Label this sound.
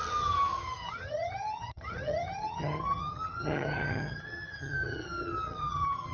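police siren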